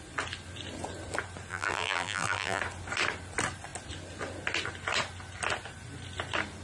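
Irregular light clicks and crinkling taps, several a second at their busiest in the middle, with quieter gaps between.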